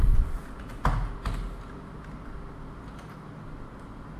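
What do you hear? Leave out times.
Computer keyboard typing: scattered key clicks.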